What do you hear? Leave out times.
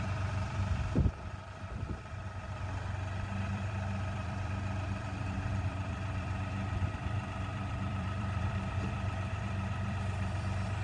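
LS compact tractor's diesel engine running steadily as the tractor drives with a load on its loader forks.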